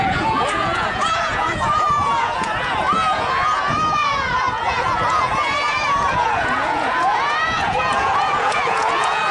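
Spectators shouting and yelling over one another as racehorses gallop down a dirt track, with the horses' hoofbeats underneath.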